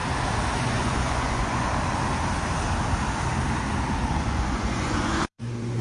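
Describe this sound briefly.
Road traffic passing on a multi-lane road: steady tyre and engine noise that swells as vehicles go by, broken by a few abrupt cuts.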